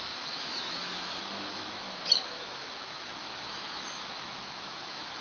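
Outdoor park ambience: a steady hiss with faint bird chirps now and then, and one sharper bird call about two seconds in.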